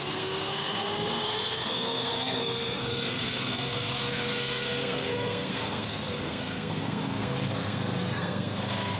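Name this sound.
RC helicopter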